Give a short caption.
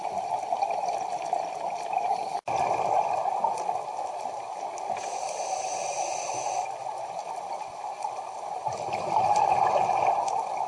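Underwater sound of a scuba diver breathing through a regulator.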